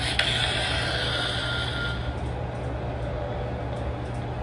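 Lightsaber hilt's built-in speaker playing its sound-font effects: a hiss that fades out about two seconds in, over a steady low hum.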